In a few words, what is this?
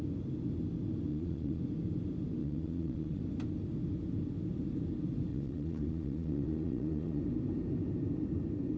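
airplane cabin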